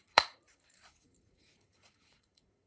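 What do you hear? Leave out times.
Handling of a small antique jewelry box.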